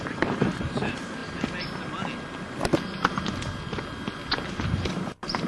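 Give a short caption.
Irregular footfalls and hoof clacks on a stony trail, with faint voices in the background.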